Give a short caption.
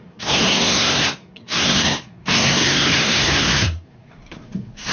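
Kraken canned spray foam insulation fired through a foam applicator gun, hissing loudly in bursts that start and stop sharply as the trigger is pulled and released.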